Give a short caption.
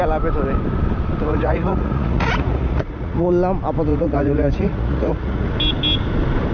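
Motorcycle riding along a highway at about 50 km/h: steady engine, road and wind noise on the rider's camera microphone, with muffled talk over it.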